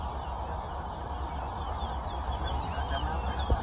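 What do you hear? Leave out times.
Caged towa-towa seed finches singing in a whistling contest.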